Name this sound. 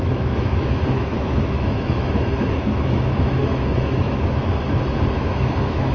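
freight train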